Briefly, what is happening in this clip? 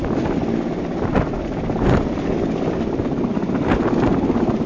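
Russian Mil Mi-8 helicopter coming in to land.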